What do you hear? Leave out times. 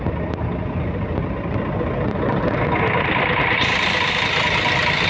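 Vehicle engines running in traffic on the move.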